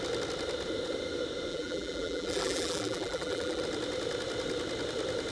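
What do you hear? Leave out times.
Monahan Heron twin-cylinder, double-acting, slide-valve model steam engine running steadily on steam, with a fast, even mechanical beat from its cylinders, cranks and valve gear.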